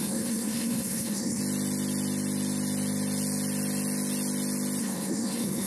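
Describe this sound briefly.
Hot-air rework station blowing steadily, a constant airy hiss over the hum of its blower motor, while a component is being heated off the motherboard.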